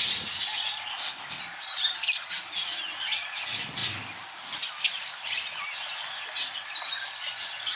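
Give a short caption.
A group of budgerigars chattering continuously, a dense warbling mix of short chirps and squeaks, with occasional wing flutters.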